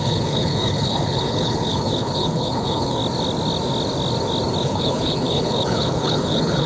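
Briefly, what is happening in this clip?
An insect chirping in a steady, rapid pulsing rhythm. Underneath is a faint, even low rumble, the distant diesel locomotives of an approaching freight train, an SD70AC and a CW60AC, accelerating back to track speed.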